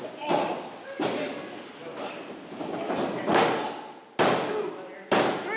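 Sharp thuds and slaps on a wrestling ring's mat, five in all, the last three about a second apart and the loudest two near the end. The last three fit a referee slapping the mat for a pin count.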